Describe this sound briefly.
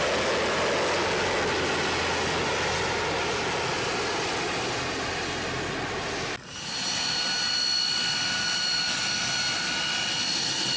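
Jet turbine engine whine that spools up with its pitch rising, giving way to a loud rush of jet thrust that sweeps down in pitch.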